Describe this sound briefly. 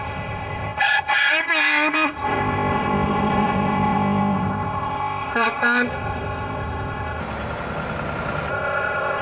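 Semi-truck tractors driving past in a slow convoy, diesel engines running steadily, with truck air horns blasting.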